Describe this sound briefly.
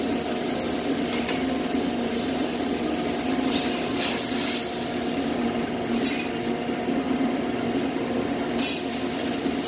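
Press brake (sheet-metal bending machine) running with a steady machine hum, broken by a few sharp clacks of metal parts being handled at the tooling.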